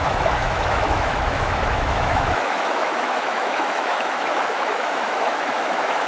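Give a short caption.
Steady splashing of running water into a swimming pool.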